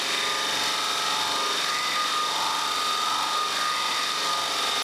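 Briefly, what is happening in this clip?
Multitool combination belt grinder and buffer switched on.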